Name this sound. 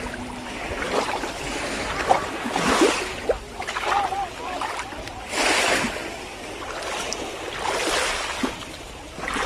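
sea waves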